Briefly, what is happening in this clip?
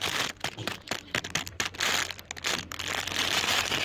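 Crinkling and crackling of a thin clear plastic packaging bag as hands squeeze and turn it over, in uneven bursts. The bag holds a toy hand-crank fan. A steady low hum runs underneath.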